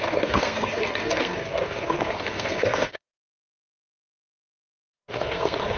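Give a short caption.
Water rushing steadily out of the open end of a black plastic pipe into a shallow burn, as the pipe is flushed to scour it clear of peat.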